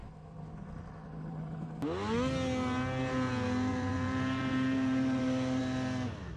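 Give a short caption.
Snowmobile engines revving across several cuts.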